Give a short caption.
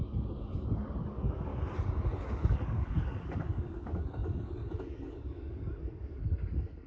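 A distant electric passenger train running across a bridge.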